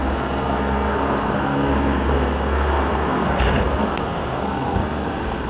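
HHO electrolysis cell running, giving a steady hiss with a low hum. The hum drops away about halfway through, and a couple of light clicks follow.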